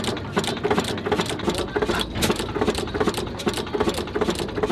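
Old stationary engine running, its exposed valve gear and moving parts clattering with rapid, uneven clicks.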